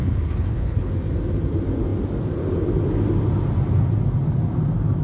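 Car wash machinery heard from inside the car's cabin: a loud, steady rumble and rush.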